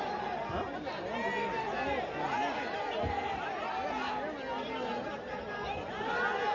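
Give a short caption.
A large crowd of men's voices talking over one another, loud and unbroken, with no single voice standing out.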